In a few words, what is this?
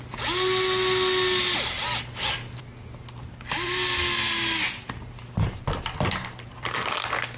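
electric screwdriver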